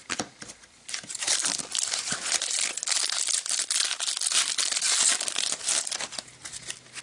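Foil wrapper of an Upper Deck hockey card pack crinkling and tearing as it is handled. The dense crackling starts about a second in and dies away about six seconds in.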